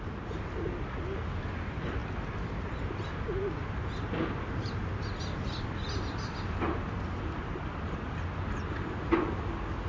Yonghe Dist., New Taipei City, Taiwan - In Riverside Park
In Riverside Park, Child, Pigeon, Traffic Sound
Rode NT4+Zoom H4n